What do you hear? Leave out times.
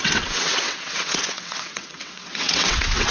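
Footsteps and a snake hook pushing through dense tall weeds: steady rustling and crackling of leafy and dry stems, with irregular snaps.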